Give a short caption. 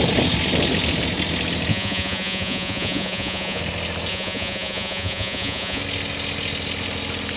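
AGT Industrial QK18KXS-C mini excavator's engine idling steadily.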